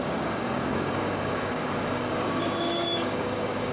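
Boeing 727-264F's Pratt & Whitney JT8D turbofan engines running at low power while the freighter taxis: a steady, even jet noise with a faint thin whine near the middle.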